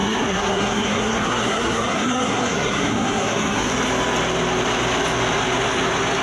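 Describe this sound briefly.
Mini excavator's diesel engine running under load while its hydraulically driven Kusakarugon flail mower head spins and shreds tangled vines, bamboo and brush, a steady mechanical drone.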